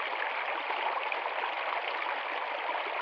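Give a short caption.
Shallow stream running fast over rocks, a steady babbling and splashing rush of water.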